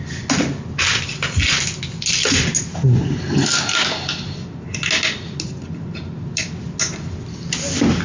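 Irregular light clicks and clacks of acrylic game tokens being picked up, knocked together and set down on a table, with short rustles between them.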